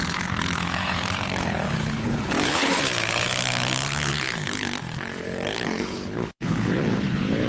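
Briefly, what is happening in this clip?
Motocross dirt bike engines revving up and down as the bikes accelerate, shift and back off around the track, with three short sudden gaps.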